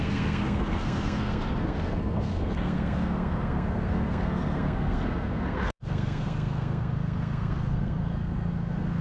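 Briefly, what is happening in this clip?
A vehicle engine running steadily.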